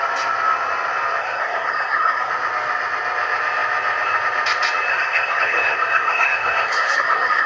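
HO-scale model train rolling past: a steady mechanical drone from the model diesel locomotives, with sharp clicks in pairs as the wheels cross rail joints near the middle and again near the end.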